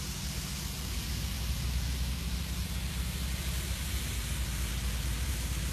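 Norfolk Southern diesel-electric freight locomotives passing close by, their engines giving a steady low rumble under a loud, even hiss.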